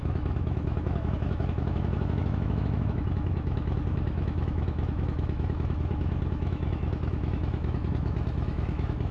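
Harley-Davidson Fat Boy's V-twin engine running steadily as the motorcycle rolls slowly through a campground.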